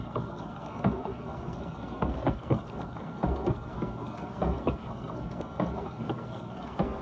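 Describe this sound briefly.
GE dishwasher running its wash, the pump humming steadily with a thin steady whine while water from the spray arms splashes irregularly against the racks and dishes.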